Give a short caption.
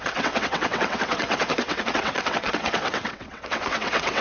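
Salad shaken hard inside a lidded plastic meal-prep container.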